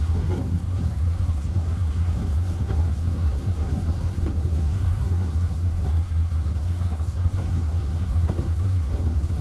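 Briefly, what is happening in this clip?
Oil-burning Bagnall 0-4-0 saddle tank steam locomotive running, heard from its footplate as a steady low rumble with a few light clicks and knocks.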